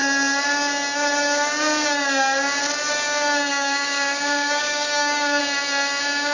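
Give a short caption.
MIG welding arc on aluminum from a water-cooled spool gun: a steady hissing buzz whose pitch wavers slightly.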